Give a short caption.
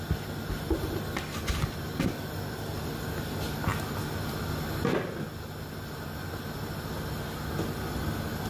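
Scattered knocks and taps against an aluminium cooking pot of boiling stock as basmati rice is tipped in from a plastic bowl.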